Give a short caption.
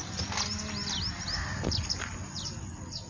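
Outdoor ambience by a canal: small birds chirping again and again over a steady low rumble and a high, even insect drone.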